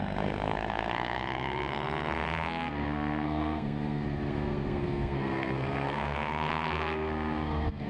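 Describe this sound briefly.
Onboard sound of a small track motorcycle's engine at racing pace, its revs climbing and dropping again and again as it accelerates out of corners and shuts off into them, with wind rushing over the microphone.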